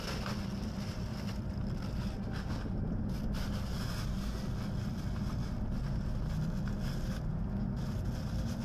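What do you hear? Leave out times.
Cabin of an N700S Shinkansen standing at the platform.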